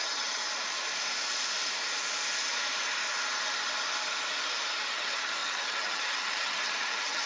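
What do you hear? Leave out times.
Lockheed C-5M Super Galaxy's turbofan jet engines running steadily, a loud rush laced with steady whining tones.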